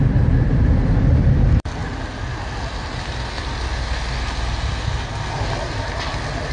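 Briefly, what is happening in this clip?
Low rumble of a car on the move, heard from inside the cabin.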